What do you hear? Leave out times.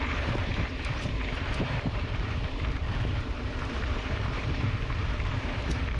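Steady wind rush on the microphone over the rolling rumble of a Scott Spark mountain bike's 29-inch tyres on a dirt road, as the bike is ridden along.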